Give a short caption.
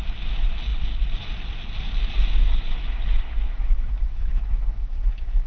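Mountain bike riding fast down a dirt singletrack.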